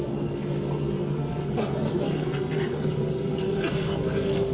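Airbus A320 jet engines and cabin air heard inside the cabin, a steady hum with a tone that rises slightly in pitch in the second half.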